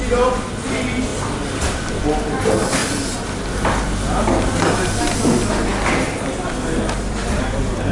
Princes St, Centre, Cork, Ireland - English Market
A coffee and a walk through the English Market on a Bustling Saturday Morning. Market sounds topped off with some spontaneous tin whistling near the end.
9 November 2018